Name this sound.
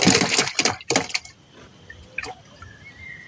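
handling noise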